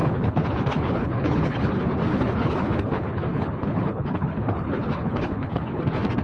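Car driving at speed on a wet road: a loud, steady rush of road and wind noise.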